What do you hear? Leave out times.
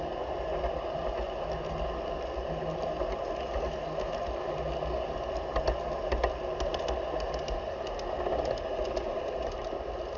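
G scale model train running along garden track, heard from a camera riding on the train: a steady whir of the electric motor and gears, with the wheels clicking and rattling over the rails.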